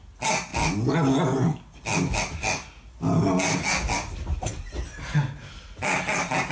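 American Akita puppy growling in play, in several separate bursts, with a rapid run of short, sharp noises near the end.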